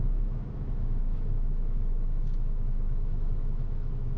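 A steady low rumble with a hiss over it and no speech.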